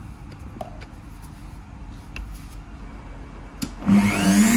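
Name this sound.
rotary tool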